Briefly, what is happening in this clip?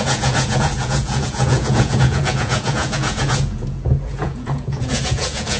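Stiff hand brush scrubbing a white canvas sneaker, in rapid back-and-forth strokes with two short pauses.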